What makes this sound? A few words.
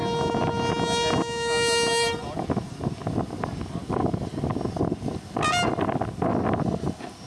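brass instrument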